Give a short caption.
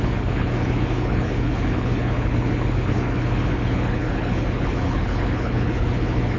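TIG welding arc burning steadily on a steel pipe-to-flange joint: an even hiss over a low steady hum.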